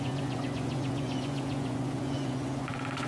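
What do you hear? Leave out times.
A woodpecker drumming.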